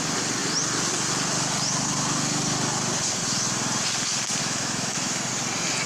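Outdoor forest ambience: a few short rising chirps, a low steady hum for the first half, and two sharp snaps about four seconds in.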